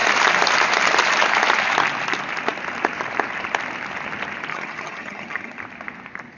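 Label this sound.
applause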